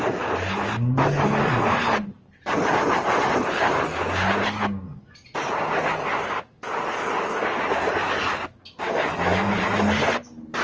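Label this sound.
spray gun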